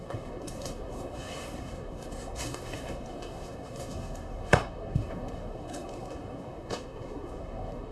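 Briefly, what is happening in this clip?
A stack of glossy chrome baseball cards handled and sorted by hand: cards sliding and ticking against each other.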